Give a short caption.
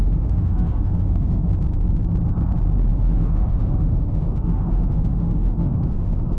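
Car driving over rough, broken asphalt, heard inside the cabin: a loud, steady low rumble of tyres and suspension on the bad road surface.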